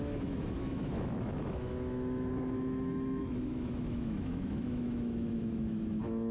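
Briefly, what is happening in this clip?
Kawasaki Z1000 inline-four motorcycle engine, swapped into a Yamaha Raptor 700 ATV, running at high revs under way. Its pitch holds steady for stretches, drops sharply and recovers several times, and climbs again under acceleration.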